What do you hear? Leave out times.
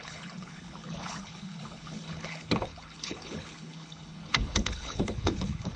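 Kayak being paddled on the sea: paddle splashes and water sloshing against the hull.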